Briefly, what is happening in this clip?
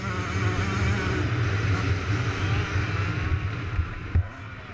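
Motocross bike engine heard close up from on the bike, revving hard and dropping back again and again as the rider works the throttle and gears round a dirt track. Heavy wind buffets the microphone, with occasional sharp thumps.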